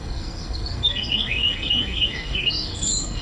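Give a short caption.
Small birds chirping in short, high, repeated trills.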